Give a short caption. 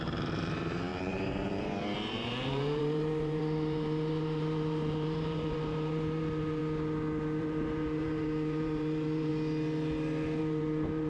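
Moped scooter engine running under way, with wind and road rush.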